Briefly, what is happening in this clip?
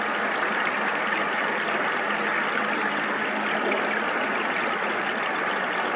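Steady, unbroken rush of flowing water.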